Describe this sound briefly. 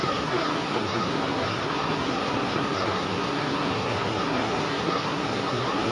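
Water spilling over a low river weir: a steady, even rushing. A faint steady high tone runs through it.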